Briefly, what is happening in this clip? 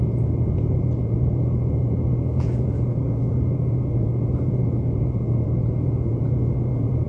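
Steady low hum and rumble of room background noise, with a few faint soft clicks.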